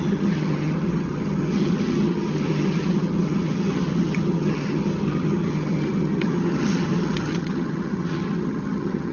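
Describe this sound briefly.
A steady low machine hum with a few faint scattered ticks over it.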